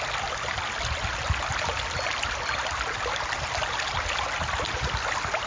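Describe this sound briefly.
Steady trickling and bubbling of water circulating in a home aquarium, a continuous fine crackle of small splashes.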